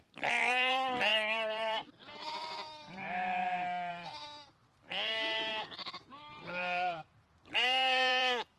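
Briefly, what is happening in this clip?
Sheep bleating repeatedly.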